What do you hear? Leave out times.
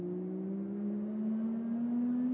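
MV Agusta F3 800's three-cylinder engine through an SC Project slip-on exhaust.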